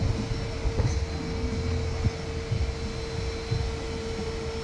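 Steady low rumble of a moving vehicle, with a constant hum and uneven low buffeting.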